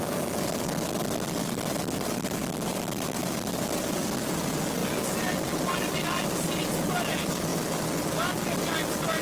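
Small aircraft's engine and propeller running, a loud, steady noise with no letup. From about halfway a man's voice is shouted over it.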